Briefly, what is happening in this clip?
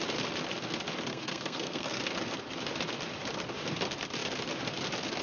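Heavy rain beating on a car's roof and windshield, heard inside the cabin as a loud, steady, dense patter of countless drops.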